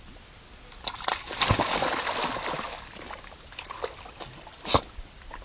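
A dog plunging into shallow lake water: a splash about one and a half seconds in, then sloshing and splashing for about a second as it moves into the water. A single sharp knock near the end.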